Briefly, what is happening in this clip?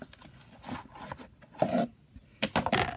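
Clear plastic slime container being opened and handled: a sharp click.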